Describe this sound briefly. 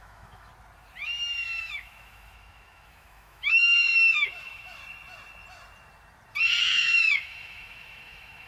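Eagle calling.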